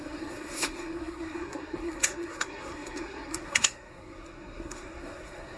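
A few sharp clicks and taps from handling a power cord and plug being plugged in, two close together about three and a half seconds in, over a steady low hum.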